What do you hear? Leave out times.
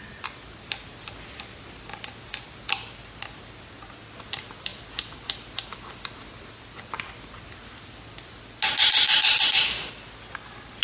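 A plastic spatula scraping and clicking against a small plastic eyeshadow palette, in light scattered ticks.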